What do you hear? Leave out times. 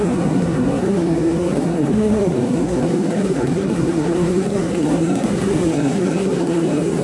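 Remington REM-70T-KFA 70,000 BTU kerosene forced-air heater starting up.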